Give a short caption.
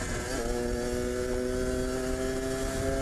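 Yamaha RX-King's two-stroke single-cylinder engine through a B2M racing exhaust, heard while riding.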